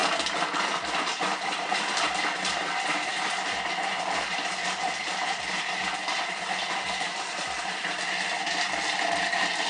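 Thermomix mixing bowl blades spinning fast, chopping truffle pieces: a loud whirring with a bumpy rattle of the pieces hitting the blades and bowl, switched on abruptly, which grows smoother as the truffle gets chopped finer.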